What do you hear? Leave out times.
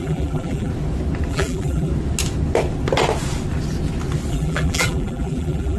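Plastic clicks and knocks as a 49A/53A laser toner cartridge is handled and pulled apart into its drum unit and toner hopper.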